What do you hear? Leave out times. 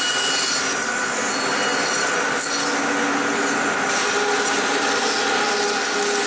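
Band saw ripping a cedar log lengthwise: a steady sawing sound throughout. The blade runs freely without binding, because the stress in the wood lets the cut open up.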